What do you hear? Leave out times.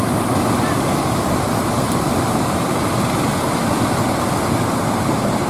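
Steady rush of surf and wind on the microphone, with the engines of outrigger fishing boats running through the waves underneath.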